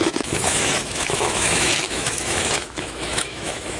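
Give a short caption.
Shaved ice being bitten and crunched between the teeth, a dense, continuous run of crisp crackles and scrapes.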